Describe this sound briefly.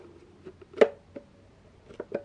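Plastic dust bin of a cordless cyclonic stick vacuum being knocked and handled while dirt is shaken out into a plastic bag and the filter is pulled out: a series of sharp plastic clicks and knocks, about a dozen, with light bag rustling.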